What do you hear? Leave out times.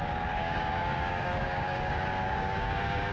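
Superbike engine running under way, heard from the bike with heavy wind rush on the microphone.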